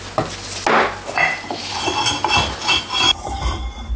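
Rusty steel gears from an old lifting jack knocked and set down on a wooden workbench by hand: three sharp clinks in the first second and a half, then metal scraping and rattling on the wood that stops shortly before the end.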